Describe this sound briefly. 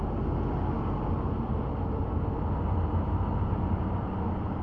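Engine drone and road noise of a vehicle driving at speed, heard from inside the cab.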